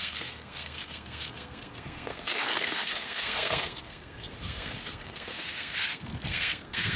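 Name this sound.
cement rubbing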